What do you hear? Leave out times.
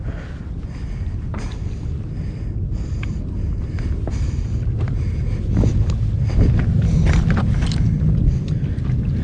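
Wind buffeting the microphone in a steady low rumble, with many sharp knocks and scrapes of footsteps on loose riprap rocks.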